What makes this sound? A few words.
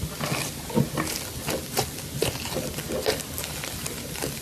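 slime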